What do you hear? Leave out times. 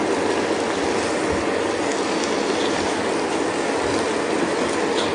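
Eggplant curry simmering in the pan: a steady bubbling sizzle with a few faint pops.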